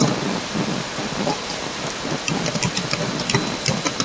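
Computer keyboard keystrokes, faint, typing a word: one click just after the start, then a run of about ten quick taps over the second half.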